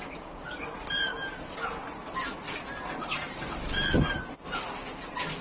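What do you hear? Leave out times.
Small finches chirping in a few short calls.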